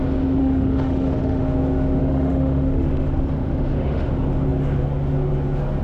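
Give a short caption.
Chairlift terminal machinery humming steadily, a droning tone, with scattered clicks and clatter from skis and poles.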